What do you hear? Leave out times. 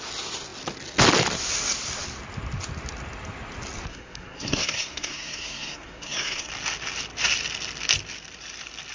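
Plastic poly mailer bags crinkling and rustling as they are handled and opened, in irregular crackles.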